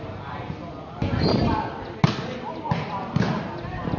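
Volleyball being struck by players' hands and arms during a rally. There is a sharp smack a little over two seconds in, then two lighter hits under a second apart, over spectators' chatter and shouts.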